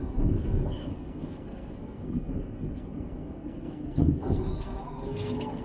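Alstom Citadis 302 tram running along its track, heard from the driver's cab: a low rumble with scattered knocks from the wheels on the rails. About two-thirds of the way in, a traction-motor whine starts rising slowly in pitch as the tram gathers speed.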